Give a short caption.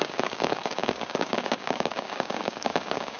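Pouring rain, with many close drops striking at an irregular pace.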